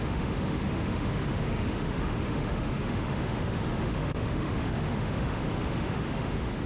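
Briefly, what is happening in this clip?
Small forest waterfall and mountain stream rushing over rocks, a steady full rushing of water.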